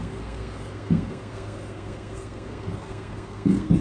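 A marker writing on a clear board: the tip rubs across the surface, with a few soft taps as strokes begin and end.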